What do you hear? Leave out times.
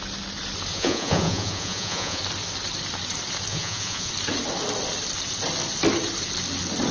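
Masala-coated tuna steaks frying in hot oil: a steady sizzle throughout.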